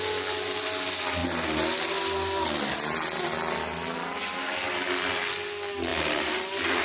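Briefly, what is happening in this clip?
Goblin 500 electric RC helicopter flying 3D manoeuvres: the whine of its Compass Atom 500 motor and the buzz of its main rotor swoop up and down in pitch again and again.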